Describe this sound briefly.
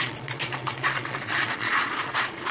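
White cockatoo crunching and picking through food in its dish with its beak: a dense, irregular run of crackling, crunching clicks.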